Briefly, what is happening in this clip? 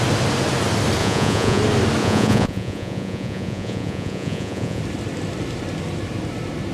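Wind buffeting the microphone over the rush of water on the deck of a lake passenger boat under way, with a strong low rumble.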